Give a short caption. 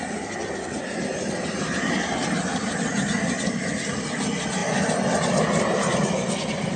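Hand-held propane torch burning steadily as it singes the bristles off a slaughtered pig's hide.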